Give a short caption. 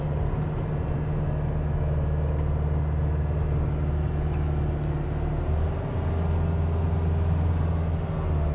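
Kubota RX-503S mini excavator's diesel engine running steadily under load while the arm and bucket dig and dump earth, with a whine that shifts in pitch as the controls are worked.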